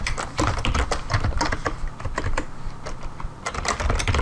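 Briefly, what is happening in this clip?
Typing on a computer keyboard: quick runs of key clicks in several bursts.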